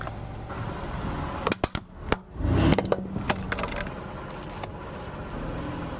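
Objects crushed under a car tyre: a few sharp cracks about one and a half seconds in, then a dull crunching thud, with scattered clicks after.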